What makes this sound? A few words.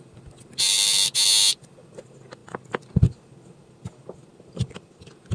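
electric buzz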